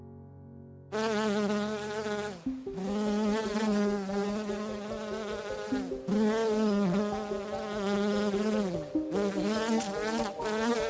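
Bumblebee buzzing close up, a loud drone whose pitch wavers and dips, with a few brief breaks. It starts about half a second in, after soft piano notes.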